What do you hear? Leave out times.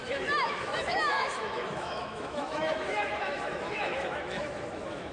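Several people's voices chattering over one another.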